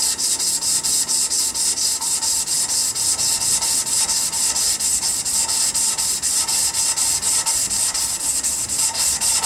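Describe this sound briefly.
Valve being lapped into its seat in a Jeep 4.0 cylinder head: lapping compound grinding between valve face and seat as the valve is spun quickly back and forth by a hose on its stem, a fast, even rasping.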